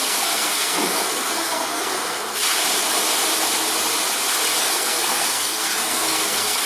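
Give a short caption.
Steady rushing of running water, with faint voices murmuring in the distance.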